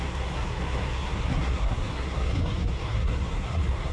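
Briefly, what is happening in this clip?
Semi-truck diesel engine idling steadily.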